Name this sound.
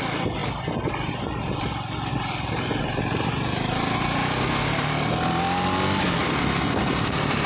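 motorcycle engine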